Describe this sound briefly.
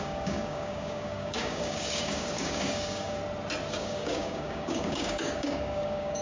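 Steady hum of bakery machinery with scattered clanks and knocks as metal loaf pans and the oven door are handled.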